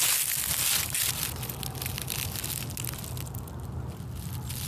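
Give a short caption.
Footsteps crunching through dry fallen leaves.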